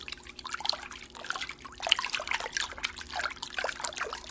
Sound of water moving in a bucket